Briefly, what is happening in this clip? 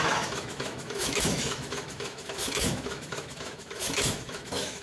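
Nelson Brothers hit-and-miss engine running on battery-and-coil ignition.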